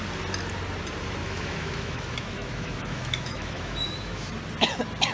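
Steady low rumble of road traffic and vehicle engines passing on the street, with a few sharp clinks of metal utensils against ceramic bowls and plates near the end.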